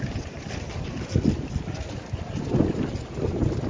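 Wind buffeting the microphone as a low, uneven rumble, with stronger gusts about one and a half seconds in and again near three seconds.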